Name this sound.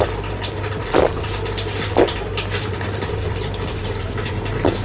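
person drinking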